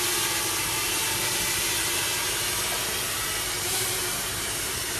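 Walkera Runner 250 quadcopter's four brushless motors and propellers buzzing steadily overhead, their pitch drifting slightly with throttle. Wind rumbles on the microphone.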